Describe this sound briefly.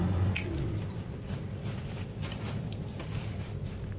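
Eggs being cracked and separated by hand.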